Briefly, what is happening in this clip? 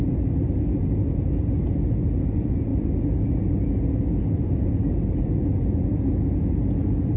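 Steady cabin noise inside an Airbus A320 on approach: a loud, even rumble of jet engines and airflow over the fuselage, heavy in the low end and unchanging throughout.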